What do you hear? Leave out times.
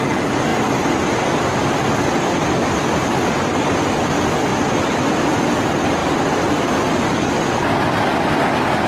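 Mountain stream rushing over rocks: a steady wash of running water.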